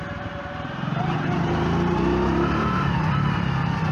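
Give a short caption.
Small commuter motorcycle's engine running under way.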